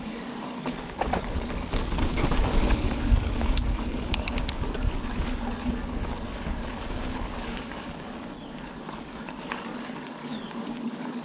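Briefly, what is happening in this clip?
Mountain bike riding along a dirt trail: a continuous rumble and rattle of tyres and bike over the rough ground.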